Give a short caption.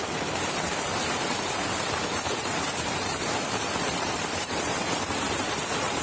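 Heavy rain falling steadily on a concrete rooftop, heard from under a cloth awning: an even, unbroken hiss.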